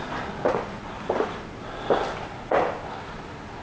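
Footsteps on a hard floor: four steps a little over half a second apart, the last one the loudest.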